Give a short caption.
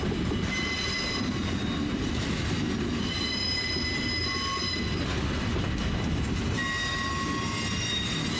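Loaded freight cars rolling past at close range: a steady rumble and clatter of steel wheels on rail, with high-pitched wheel squeals that come and go.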